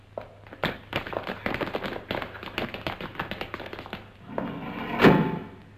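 Quick footsteps of shoes running on a wooden floor, heard as a rapid run of taps, then a loud thump about five seconds in.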